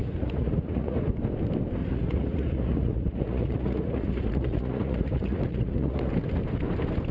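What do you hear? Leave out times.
Wind buffeting the microphone of a camera on a mountain bike descending a rough, rocky dirt trail. There is a loud, low, dense noise, with scattered sharp knocks and rattles from the tyres and bike going over stones.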